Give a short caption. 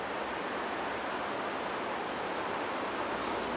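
Steady rushing of a mountain river.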